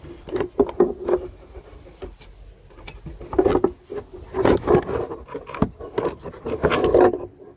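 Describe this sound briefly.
Hands working the plastic air-intake parts of an Audi A8 D3 engine bay loose.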